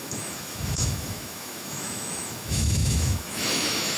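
A man breathing out heavily near the microphone, twice, with one sharp click about a second in.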